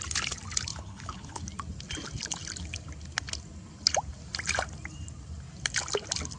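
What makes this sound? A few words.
water splashing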